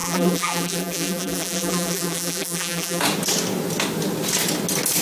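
Irregular light clicks and taps, several a second, at a low level.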